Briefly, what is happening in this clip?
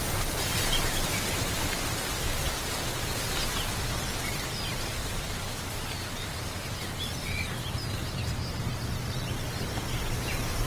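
Birds chirping over a steady low rumble.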